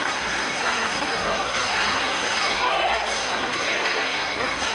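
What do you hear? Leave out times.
Ice hockey game heard from the stands: crowd chatter and calls over the knocks of sticks and puck on the ice and boards.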